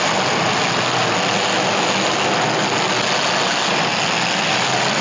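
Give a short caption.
Several demolition derby cars' engines running and revving at once, pitches rising and falling, in a loud, continuous din that echoes around an indoor arena.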